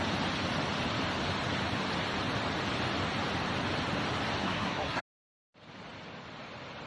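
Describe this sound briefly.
Steady rush of water from a rocky mountain stream cascading over boulders.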